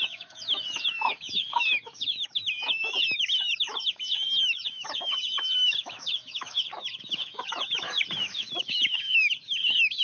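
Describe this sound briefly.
Kampung chicken chicks peeping continuously in a dense stream of high, quick calls, with hens clucking among them.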